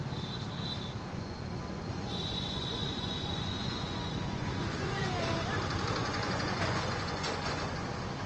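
Steady traffic rumble with indistinct voices in the background, the voices more noticeable in the second half.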